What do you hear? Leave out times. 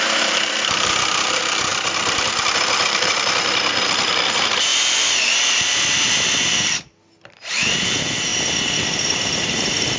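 Electric jigsaw cutting through a metal plate, running steadily.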